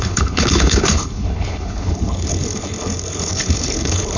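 A quick run of key clicks on a ThinkPad T60 laptop keyboard in the first second or so, then a faint steady hum.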